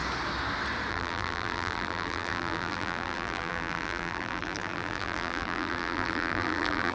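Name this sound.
traffic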